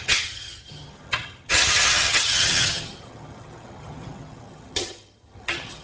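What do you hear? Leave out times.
Metal tools clanking and knocking on a THM-125C transaxle case as its oil pan is unbolted: a string of sharp knocks and clatters.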